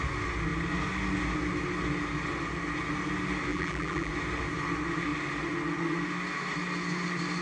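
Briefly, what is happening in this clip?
Hand-held electric stick blender running in a large pot of liquid, a steady motor whirr with churning.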